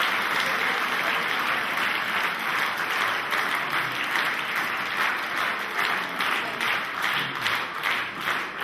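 Audience applauding, a dense mass of clapping that about halfway through falls into a steady beat of roughly two to three claps a second.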